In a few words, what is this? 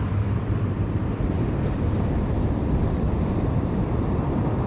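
ocean surf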